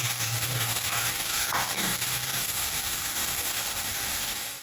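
Eggplant pieces sizzling in a hot nonstick kadhai with no oil, a steady hiss. One sharp clink a little under two seconds in.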